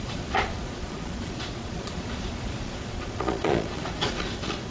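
Small clicks and taps of hands and a small Phillips screwdriver removing the laptop display's hinge screws, with one sharp click about three and a half seconds in as a removed screw is set down on the parts mat.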